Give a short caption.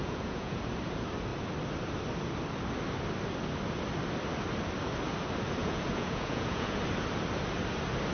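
Big ocean waves breaking, a steady rush of surf, with wind noise on the microphone.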